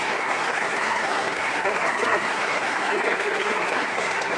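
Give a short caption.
Audience applauding steadily: a dense, sustained ovation at the close of a band and choir piece.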